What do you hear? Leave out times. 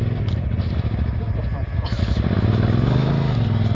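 Enduro motorcycle engines running on a dirt trail: a steady low engine drone throughout.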